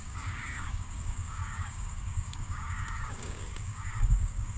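Harsh, caw-like bird calls repeating about every half second. Just before the end comes a single sharp snap as a rubber-band slingshot is released for a shot.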